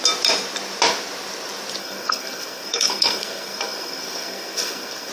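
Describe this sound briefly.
Irregular clinks and knocks against a mixing bowl as raw chicken pieces are turned over in their marinade, some strokes sharper and louder than others.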